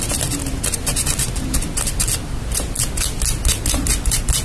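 Small piece of sandpaper rubbed in short scratchy strokes over the scorched contact of a thermomagnetic circuit breaker, sanding off the burnt, darkened layer so current can pass again. The strokes are faint at first and grow quicker and louder in the second half, about five a second.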